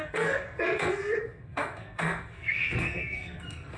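Ping pong balls bouncing with sharp light clicks, about five in the first two and a half seconds, then quieter.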